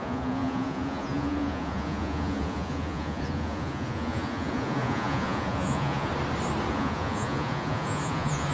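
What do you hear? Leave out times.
Street traffic: cars passing along a downtown street.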